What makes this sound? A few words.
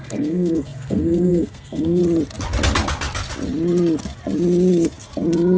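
pigeon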